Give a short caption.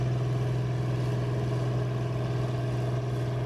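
John Deere farm tractor's engine running flat out at a steady pitch under heavy load while dragging a tractor-pull weight sled.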